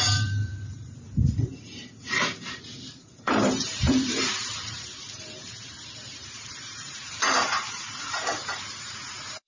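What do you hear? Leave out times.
A metal spoon clinks and scrapes on an iron tawa.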